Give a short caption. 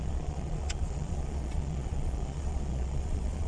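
Steady low engine rumble heard from inside a car's cabin.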